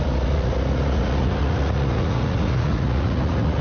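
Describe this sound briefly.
Honda Africa Twin's twin-cylinder engine running steadily on a ride along a concrete lane, its pitch drifting slightly up and down with small changes in speed. Wind noise rushes over the onboard microphone.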